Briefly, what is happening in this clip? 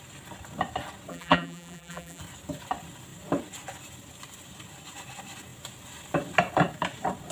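Wooden spoon stirring and scraping chicken pieces and fried garlic in a sizzling non-stick pan.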